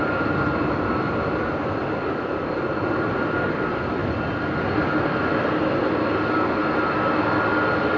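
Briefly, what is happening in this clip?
Boeing 747-400 airliner's four turbofan engines running at taxi power as the jet rolls slowly closer: a steady rumble under a held whine.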